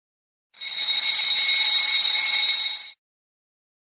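Countdown timer's alarm ringing once for about two and a half seconds as the timer reaches zero, signalling that time is up. It starts and cuts off suddenly, a steady high ring.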